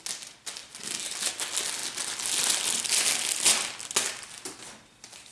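Clear plastic bag crinkling as it is pulled off a plush doll's foot: a dense run of crackles that starts a moment in, is loudest in the middle and eases off near the end.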